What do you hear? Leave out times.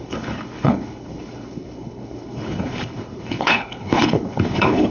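Metal spoon scraping and knocking against a mixing bowl and a bundt pan while scooping a thick seed-and-fat suet mixture.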